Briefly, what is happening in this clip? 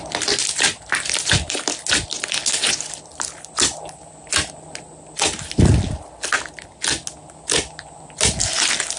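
Hands kneading, squeezing and stretching a large lump of soft slime, giving an irregular run of wet clicks and pops. It crackles densely at times and thins to single sharp pops in the later part.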